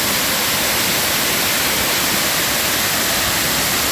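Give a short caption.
Small waterfalls spilling over rock into pools, giving a steady rush of falling water.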